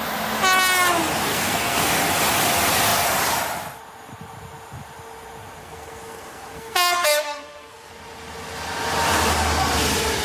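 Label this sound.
train horn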